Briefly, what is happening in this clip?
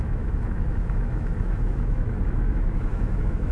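Car driving with a window down, heard from inside the cabin: a steady low rumble of wind and road noise.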